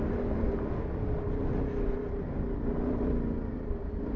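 Yamaha Ténéré 700's 689 cc parallel-twin engine running at a steady pace while riding a dirt track, with a low rumble underneath.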